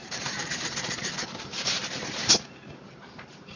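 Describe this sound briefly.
Manual hand air pump worked in long strokes, each a rush of air, forcing air into the valve of an inflatable kids' paddling pool ring. There are about three strokes.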